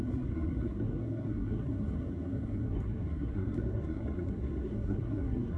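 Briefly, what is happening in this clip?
Airliner cabin noise during landing: a steady, loud rumble of the engines and rushing air, with a few steady whining engine tones above it.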